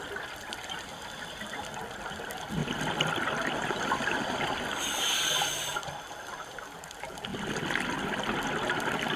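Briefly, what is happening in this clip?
Scuba diver breathing through a regulator underwater: about five slow breath cycles, each a short hiss as the regulator delivers air on the inhale.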